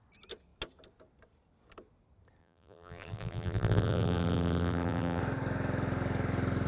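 Honda Izy HRG466 lawn mower with a GCV160 four-stroke OHC engine, pull-started cold after winter storage. After a couple of sharp clicks, the recoil pull comes about two and a half seconds in. The engine catches on that first pull and settles into a steady run.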